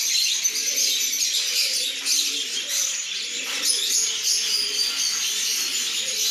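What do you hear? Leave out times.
Many caged finches and small parrots chirping and twittering all at once: a dense, continuous din of high calls, with lower curving calls beneath.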